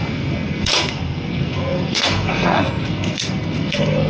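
Gas blowback airsoft pistols (Glock 17) firing: two sharp cracks about a second and a half apart, followed by two fainter clicks.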